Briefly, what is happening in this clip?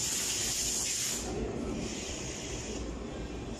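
Automatic fabric spreading machine running, a steady hum under a hiss.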